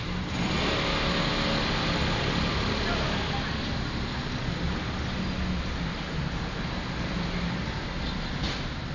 In the square of the temple, Birds sound, traffic sound, The sound of nearby markets